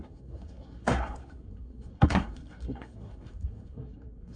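Knocks and thuds of heavy fish being handled into a cooler: two sharper knocks about a second apart, then a few lighter ones, over a faint steady hum.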